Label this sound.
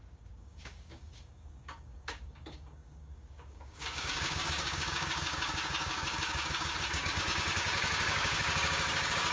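lawn mower engine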